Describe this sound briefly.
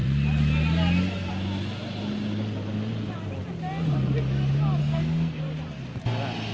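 Off-road racing jeep's engine revving hard on a dirt course.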